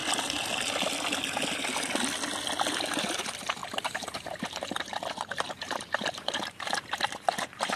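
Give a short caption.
Water poured steadily from a plastic jug into a metal dog bowl.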